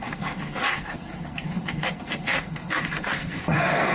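Braided stainless steel sleeve being worked by hand along a radiator hose: faint, irregular scratching and clicking of the wire braid, with a louder scraping rustle near the end.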